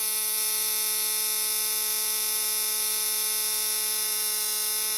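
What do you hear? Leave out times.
Gobege 20V cordless tire inflator's compressor running continuously under load as it pumps up a car tire, pressure climbing from about 25 to 33 PSI toward its 35 PSI cutoff.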